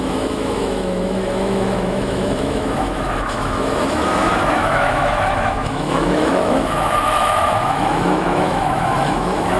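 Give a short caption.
Chevrolet Camaro IROC's 383 V8 driven hard, its revs rising and falling over and over as it accelerates and lifts, heard from inside the cabin.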